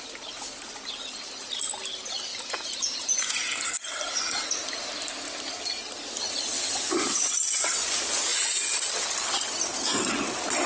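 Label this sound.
water leak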